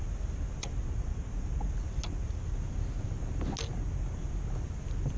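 A few sharp clicks and ticks from handling a spinning rod and reel, five in all and spaced irregularly. The loudest come about half a second in and just before the middle.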